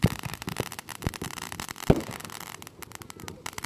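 Ground fountain firework spraying sparks with a dense, fast crackle of small pops, with a few louder pops standing out.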